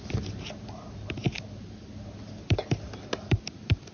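Fingers squeezing and tapping a foam squishy toy close to the microphone: faint handling rustle, then a run of about six short clicks and taps in the second half.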